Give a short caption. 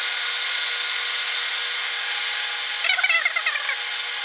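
Metal lathe running under a cut, a DNMG carbide insert turning down the outside diameter of a steel bushing.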